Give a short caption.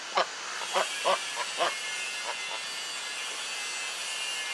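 White domestic ducks quacking.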